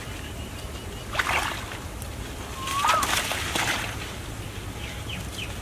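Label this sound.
water splashing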